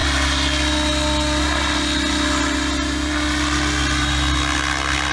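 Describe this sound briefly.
T-Rex 700E electric RC helicopter in flight.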